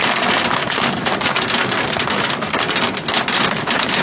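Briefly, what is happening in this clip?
Hail and heavy rain pelting down: a dense, steady hiss full of small quick clicks of stones and drops striking.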